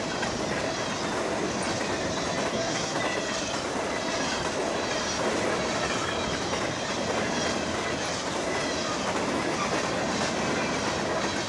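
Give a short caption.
Freight train of covered hopper cars rolling past close by, the wheels clattering steadily over the rail joints.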